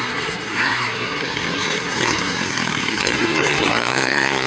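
Dirt bike engines revving on a motocross track, the pitch rising and falling with the throttle, growing louder over the last couple of seconds as the bikes come closer.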